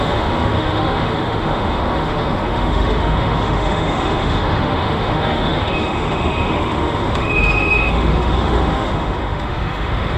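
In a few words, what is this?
bus engine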